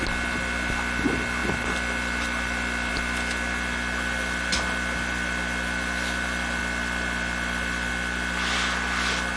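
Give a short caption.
Aquarium equipment humming steadily, with a few high tones above the low hum.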